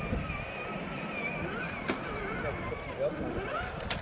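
A 1/10-scale RC crawler truck's electric motor and gears whining as it drives past, the pitch wavering up and down with the throttle. There is a sharp click about two seconds in.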